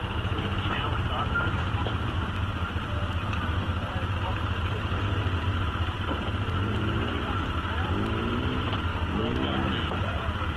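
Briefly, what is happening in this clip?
ATV engine idling steadily.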